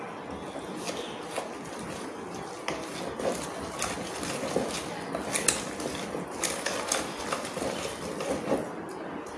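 Wire whisk stirring a thick batter of gram flour, flour, egg and water in a plastic bowl: quiet, with irregular light clicks and scraping of the wires against the bowl, and a sharper click near the end.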